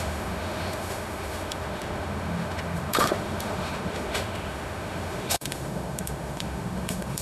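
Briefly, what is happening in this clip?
Wood fire crackling: scattered sharp pops and cracks of differing loudness, coming irregularly over a low steady hum.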